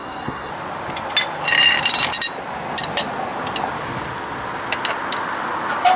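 Light metallic clinks of lug nuts and a socket being handled at a car wheel, with a short ringing clatter about one and a half seconds in and scattered single clicks after it.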